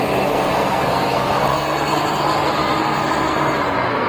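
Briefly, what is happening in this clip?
Vintage farm tractors driving past one after another, their engines running steadily.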